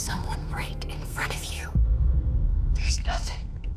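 Whispered voices in a horror film trailer's soundtrack over a low rumble, with a sudden deep boom about halfway through.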